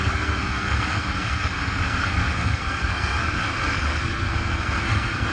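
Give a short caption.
Steady wind rush and rumble on a motorcycle rider's helmet camera at highway speed, with the bike's engine running underneath as a faint steady hum that shifts slowly in pitch.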